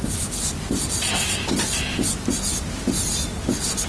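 Chalk writing on a chalkboard: faint scratching with short taps of the chalk as a line of text is written.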